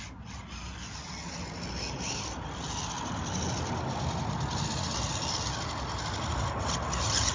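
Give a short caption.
Small RC rock crawler working over granite: its rubber tyres scraping and rubbing on the rock, with many short clicks and scrapes.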